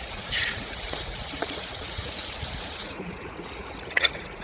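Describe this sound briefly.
Stream water running and trickling.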